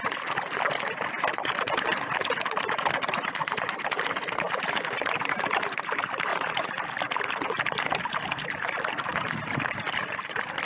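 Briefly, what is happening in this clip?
Rainwater from a flooded garden puddle draining down a drain hole in the ground.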